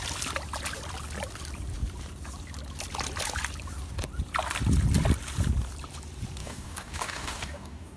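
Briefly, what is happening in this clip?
Water splashing and sloshing in irregular bursts.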